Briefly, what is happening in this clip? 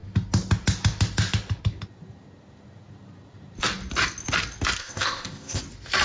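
Hand spice grinder being twisted over a mixing bowl.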